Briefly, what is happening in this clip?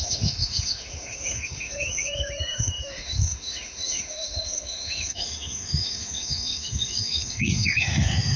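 Birds chirping over a steady, rapid, high-pitched pulsing of insects.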